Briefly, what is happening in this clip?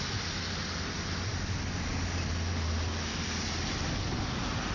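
Steady rushing wind noise buffeting the microphone, over traffic on a wet road.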